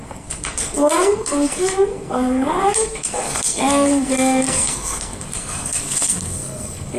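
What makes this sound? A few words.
handling noise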